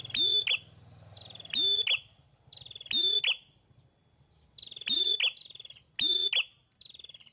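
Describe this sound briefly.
Red-headed prenjak (prenjak kepala merah, a tailorbird) calling.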